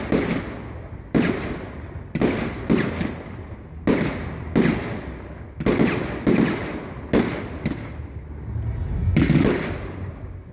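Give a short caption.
Fireworks display.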